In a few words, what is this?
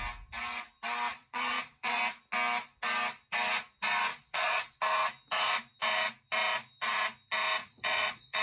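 fire alarm horn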